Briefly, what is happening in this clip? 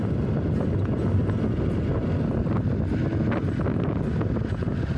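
Steady rush of wind buffeting the microphone on a moving motorbike, with the motorbike's engine running underneath.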